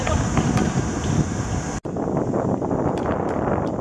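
Outdoor ambience at a football court: wind buffeting the microphone, with faint voices and a few light knocks. The background changes abruptly about two seconds in.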